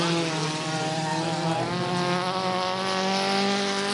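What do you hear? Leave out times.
Race car engines running hard on a dirt stubble-field track, a sustained engine note that rises and falls slightly in pitch.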